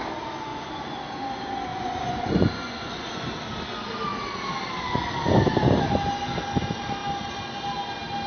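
A New York City subway train arrives and slows alongside the platform. Its motors give a falling electric whine that steps down in pitch as it brakes, and the wheels clunk heavily over the track about two and a half and five and a half seconds in.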